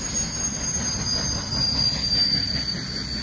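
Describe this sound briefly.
Double-stack intermodal freight train rolling past: a steady low rumble of steel wheels on the rails.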